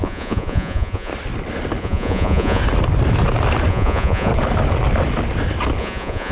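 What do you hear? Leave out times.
Wind buffeting the microphone.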